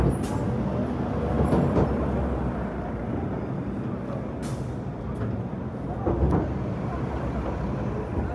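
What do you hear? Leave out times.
Busy city street: a steady rumble of traffic with pedestrians' voices.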